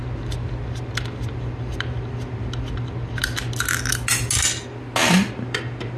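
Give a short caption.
Light metal clicks and clinks of a screwdriver turning out small screws from a robot arm's metal base plate.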